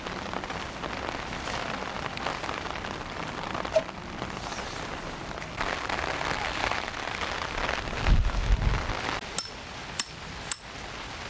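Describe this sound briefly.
Heavy rain falling steadily, with low gusty rumbles of wind at times.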